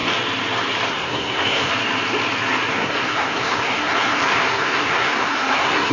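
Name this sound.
frying pan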